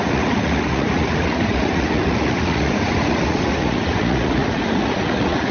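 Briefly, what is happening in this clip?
Ocean surf breaking and washing on a beach, a steady rush.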